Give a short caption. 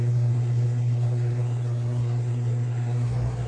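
Refrigeration unit of an old reach-in beverage cooler running after repair: a steady, loud low hum from the compressor and condenser fan as the unit cools and frosts up.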